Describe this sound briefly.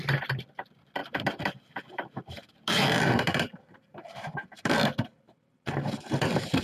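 Stiff posterboard being handled and fitted: a few light clicks and taps.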